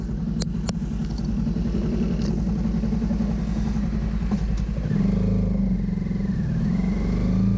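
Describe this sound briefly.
Bajaj Pulsar NS200 single-cylinder engine with an exhaust that gives an inline-four-like sound.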